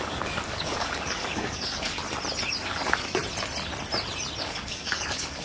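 Small birds chirping: many short, high chirps over a steady outdoor background hiss, with one sharp click about two and a half seconds in.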